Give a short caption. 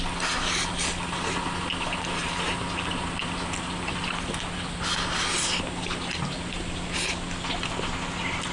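People eating braised eggplant with pork cracklings: chewing, smacking and slurping mouthfuls, with scattered short clicks and taps. A steady low hum runs underneath.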